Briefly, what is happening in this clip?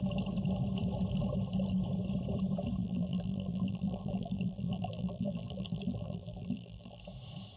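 Underwater audio of a scuba diver's exhaled bubbles rumbling in two long bursts.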